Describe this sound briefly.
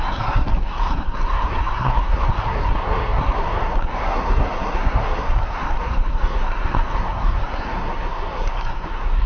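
Wind rumbling over the microphone of a cyclist riding through city traffic, with road and vehicle noise and a steady high-pitched hum over it.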